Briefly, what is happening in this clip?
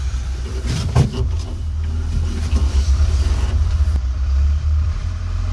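A machine's engine idling steadily on a test run, its deep hum stepping up and down a few times.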